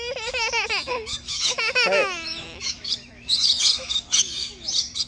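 Harsh, short screeches and chatter from a flock of lorikeets, densest in the second half. In the first half a small child gives two long, high-pitched squeals.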